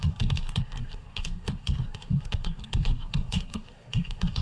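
Typing on a computer keyboard: a quick, uneven run of keystrokes as a short line of text is typed out.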